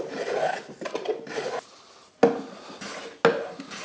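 Small hand plane shaving the edging strips flush with the sides of a veneered MDF box in repeated strokes, about one a second, each starting sharply, with a short pause about halfway through.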